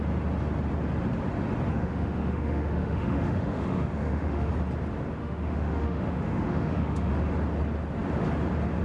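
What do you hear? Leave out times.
Airbus A319 cabin noise in cruise.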